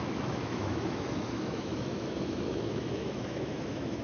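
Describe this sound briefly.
A shallow mountain stream rushing over rocks and small cascades: a steady rush of water.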